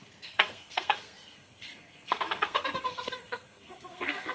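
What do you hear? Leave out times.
Hens clucking in several bursts of quick, repeated calls, with a few sharp clicks in between.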